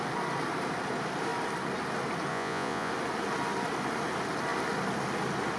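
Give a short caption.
Steady running noise of a cruise boat under way on a canal: engine hum mixed with the rush of water and air.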